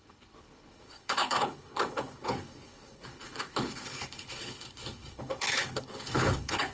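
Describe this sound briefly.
Ratchet wrench worked back and forth in short strokes, its pawl clicking on the return swings, turning a homemade counterbore cutter that scrapes as it cuts a spot face.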